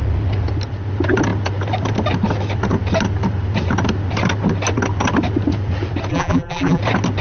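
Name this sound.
lathe chuck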